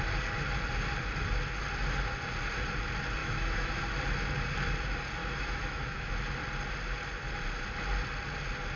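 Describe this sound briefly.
Peugeot Vivacity 50cc scooter running at steady cruising speed, its engine a faint steady whine under a heavy rumble of wind noise on the microphone. The scooter is derestricted through a modified variator and changed rollers.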